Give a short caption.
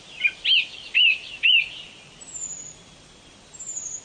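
Songbirds singing and calling.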